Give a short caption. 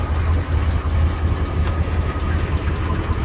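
1993 GMC Jimmy's engine idling steadily, with a couple of light clicks.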